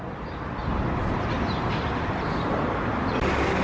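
Road traffic noise: a vehicle going by, its sound swelling over the first second and then holding steady. Near the end it gives way to a lower, steadier street rumble.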